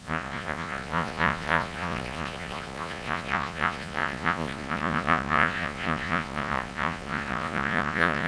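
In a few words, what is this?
duck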